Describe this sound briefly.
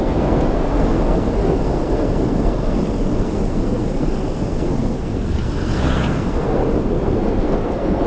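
Steady wind noise buffeting the microphone of a camera on a moving bicycle, a loud, low rushing sound.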